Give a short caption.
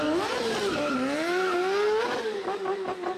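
Sport motorcycle engine revving hard, its pitch swinging rapidly up and down as the throttle is worked through a stunt manoeuvre.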